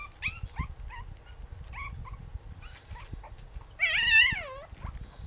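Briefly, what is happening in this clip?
Maltipoo puppy whining and yipping to get at a treat held out of reach.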